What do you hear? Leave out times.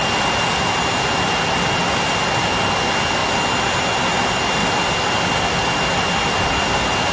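Henry canister vacuum cleaner running steadily with nothing in its hose inlet: a constant rush of air from its motor with a steady high whine over it.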